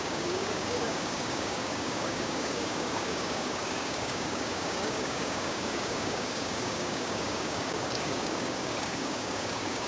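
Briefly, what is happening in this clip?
Steady rushing noise of running water.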